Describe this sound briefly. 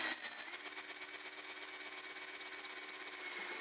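Electric hand drill running a long, thin twist bit through wood to bore a hinge-pin hole, held under light pressure so the bit does not bend and wander.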